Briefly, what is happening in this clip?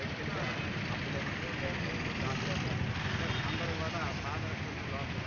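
A man speaking into reporters' microphones over a steady din of street traffic.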